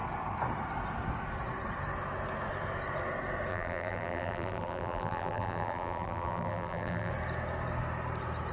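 Cessna 172P's four-cylinder Lycoming O-320 piston engine and propeller running steadily at low taxi power as the light aircraft rolls and turns on the runway.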